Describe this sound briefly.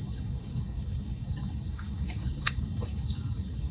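Steady high-pitched chorus of insects.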